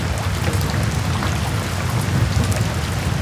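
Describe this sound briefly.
Steady rain falling on a porch roof, with scattered drops tapping and a low rumble underneath.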